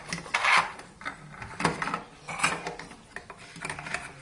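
Large plastic interlocking toy blocks clicking and knocking as they are pressed together and handled on a wooden tabletop, in irregular taps with short rubbing scrapes.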